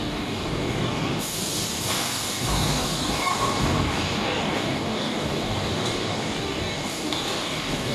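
Concrete block production line machinery running, with steady mechanical noise from the rack elevator that stacks pallets of fresh blocks. A hiss comes in about one and a half seconds in.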